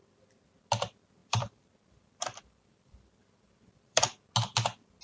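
Computer keyboard keys pressed one at a time as a command is typed: a few slow, separate keystrokes, then a quicker run of keystrokes near the end.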